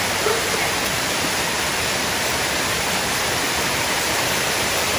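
Shallow mountain creek rushing over rocks: a steady, even rush of running water.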